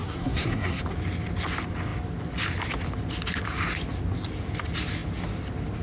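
Classroom room noise: a low steady hum with scattered soft rustles and shuffles of people moving.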